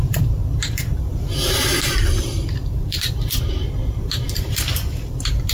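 A dozen or so sharp clicks, irregularly spaced, over a low steady hum, with a short rushing swell about one and a half seconds in.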